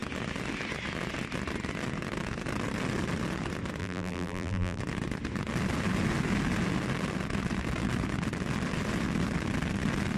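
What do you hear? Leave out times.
Fireworks barrage: many comets and low shells launched and bursting in quick succession, the shots merging into a continuous crackling din.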